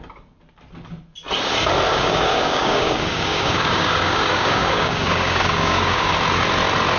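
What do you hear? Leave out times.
Corded reciprocating saw cutting through a wooden pallet, slicing between the pine boards and the 2x4 and through the nails that join them. A few handling knocks come first.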